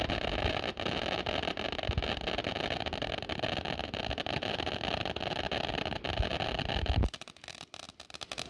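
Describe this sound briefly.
Ground firework fountains spraying sparks.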